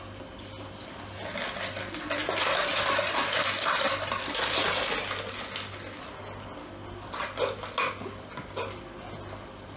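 Rattling and clinking for several seconds as a fast-food paper drink cup is picked up and handled at the table, then a few short sounds as it is sipped through its straw.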